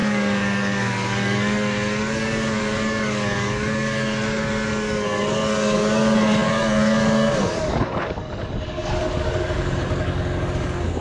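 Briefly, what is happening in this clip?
Yamaha Enticer snowmobile's two-stroke engine running.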